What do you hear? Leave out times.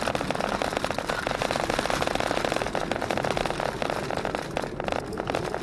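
Cabin noise of a Jeep Wrangler JKU driving a rough trail.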